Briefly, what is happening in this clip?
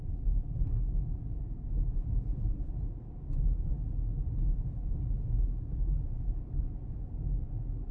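Inside a car's cabin, engine and road noise build as the car picks up speed.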